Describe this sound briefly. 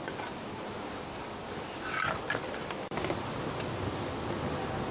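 A cricket chirping in a steady, even pulse.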